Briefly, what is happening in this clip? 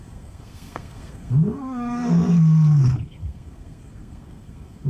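Male lion roaring.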